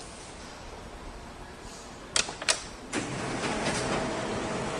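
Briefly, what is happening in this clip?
Printer running.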